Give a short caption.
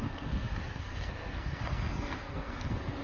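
Wind buffeting the microphone of a camera on a moving mountain bike, with the tyres rolling over a dirt trail and many short clicks and rattles from the bike over bumps.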